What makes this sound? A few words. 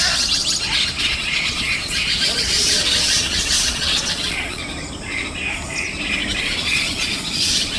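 babbler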